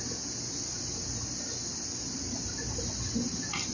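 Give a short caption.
A steady high-pitched hiss, with three short sharp clicks.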